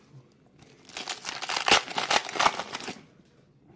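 Foil wrapper of a trading-card pack crinkling as it is torn open by hand: a dense rustle of about two seconds, starting about half a second in.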